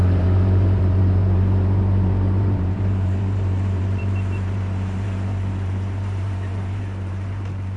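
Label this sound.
hum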